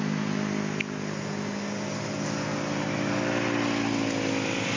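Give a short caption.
An engine running at a steady speed, its pitch drifting a little.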